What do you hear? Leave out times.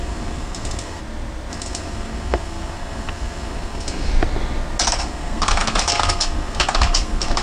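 A few faint, scattered clicks.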